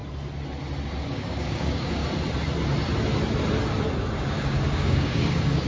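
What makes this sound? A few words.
rumble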